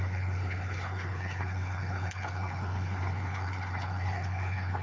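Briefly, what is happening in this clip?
Wirtgen WR 240 soil recycler and stabilizer working, its diesel engine running steadily: a deep, even hum with a constant rushing noise above it.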